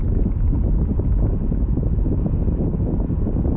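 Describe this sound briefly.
Steady low rumble of wind and road noise from a car being driven, with wind buffeting the microphone.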